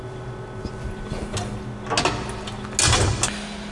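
The coolant line on a Tormach 440 CNC mill being repositioned by hand: faint clicks and scrapes, then a louder rustling scrape about three seconds in, over a steady low hum.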